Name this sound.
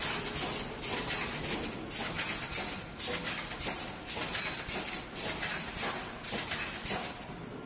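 mesh welding machine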